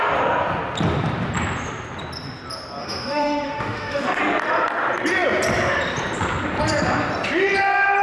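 Basketball game sounds echoing in a gym: a ball bouncing on the hardwood court, sneakers squeaking and players' voices calling out. The voices are loudest near the end.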